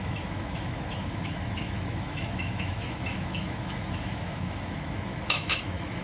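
Metal ladle stirring noodle soup in a stainless-steel pot, giving light scattered clinks over a steady low rumble, then two sharp clacks close together near the end.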